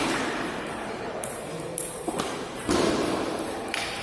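Table tennis ball clicking off the bats and the table during a rally, with scattered single ticks early on and a quick run of five sharp ticks in the last second and a half.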